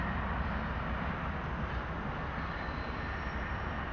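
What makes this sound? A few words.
diesel locomotive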